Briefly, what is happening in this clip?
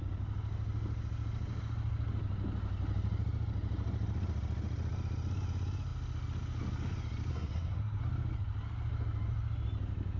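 Royal Enfield Interceptor 650's parallel-twin engine running steadily under way.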